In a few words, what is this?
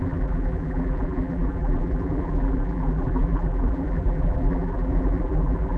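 wind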